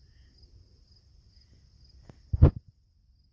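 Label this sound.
cricket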